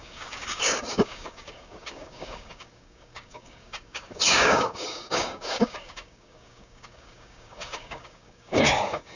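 A man breathing hard through a set of incline barbell bench press taken to failure: forceful, breathy exhales a few seconds apart, the loudest about four and a half seconds in and several close together near the end.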